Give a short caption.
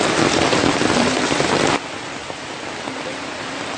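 Water from a garden hose splashing onto plants, leaves and soil.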